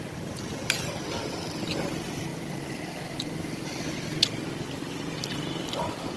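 Street traffic running steadily with a low engine hum, and several sharp clinks of a metal spoon and fork against a plate.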